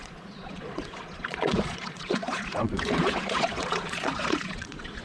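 A hooked smallmouth bass splashing and thrashing at the surface of shallow river water as it is drawn in, a run of sharp, irregular splashes with the loudest about one and a half seconds in.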